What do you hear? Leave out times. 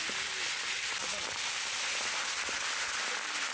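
Hot oil sizzling and crackling with many quick pops as two large carp deep-fry on a wide flat iron pan.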